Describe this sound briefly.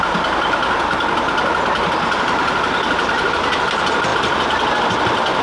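Ride-on miniature railway train running along the track, growing louder as it approaches. It gives a steady running tone with a fast run of clicks.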